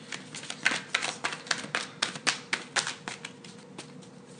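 A deck of oracle cards being shuffled by hand: a quick run of light clicks, thinning out near the end.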